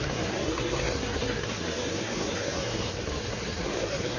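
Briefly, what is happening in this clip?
Heavy downpour: a steady, dense hiss of rain on pavement and a wet road, with the low rumble of cars passing on the wet street underneath.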